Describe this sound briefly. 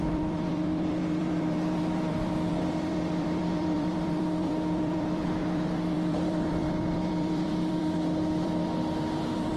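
Water hose spraying hard onto a concrete mixer truck's chute and rear end, rinsing off concrete and splashing on the ground. Under it, the truck's diesel engine runs with a steady hum.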